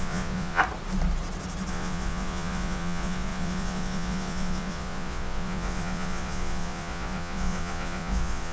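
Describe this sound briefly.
Pencil lead scratching on drawing paper in quick, repeated shading strokes, over a steady low hum.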